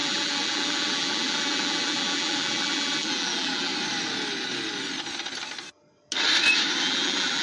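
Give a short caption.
A Just Mix kitchen mixer-grinder's motor running at high speed, grinding garlic, dried coconut and red chilli into a dry chutney.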